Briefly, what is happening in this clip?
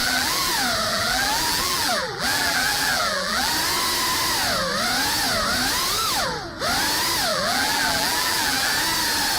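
GEPRC CineLog 35 cinewhoop FPV drone's brushless motors and ducted propellers whining loudly, the pitch rising and falling constantly with the throttle.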